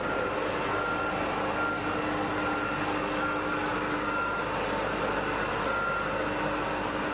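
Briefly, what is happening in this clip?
Scarab Merlin XP hydrostatic truck-mounted suction sweeper working: a loud, steady running of its engine and suction fan with a steady hum.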